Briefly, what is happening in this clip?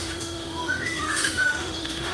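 Water poured in a thin stream from a steel saucepan into a small steel measuring cup, trickling and dripping faintly.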